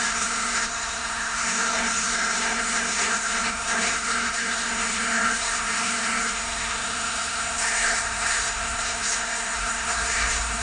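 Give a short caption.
Pen-style electric rotary tool (a manicure drill) with a small diamond bur, running at steady high speed and grinding burrs off the sawn edges of a metal fork. A constant motor whine sits under a gritty grinding hiss that swells and eases as the bit is worked along the edge.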